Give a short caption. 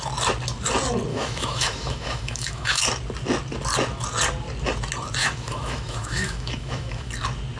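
Close-miked mouth sounds of someone eating Sun Chips.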